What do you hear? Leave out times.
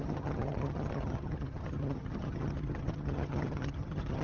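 Wind buffeting the microphone over the steady rumble of a car driving along a road.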